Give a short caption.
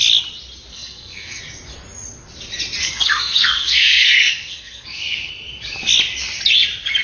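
Black myna (sáo đen) calling.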